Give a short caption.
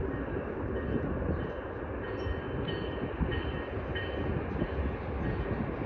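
Amtrak train led by GE P42DC diesel locomotives approaching in the distance: a steady rumble with rail noise, starting abruptly a moment in after silence.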